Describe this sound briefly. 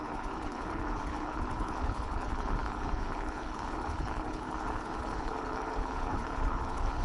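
Teverun Blade GT II electric scooter being ridden: wind buffeting the microphone and road rumble, with a faint wavering whine from the motor.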